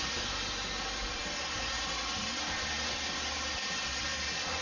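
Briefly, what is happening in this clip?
Handheld hair dryer blowing steadily, a loud even rush of air over the hum of its motor, as hair is dried with a round brush.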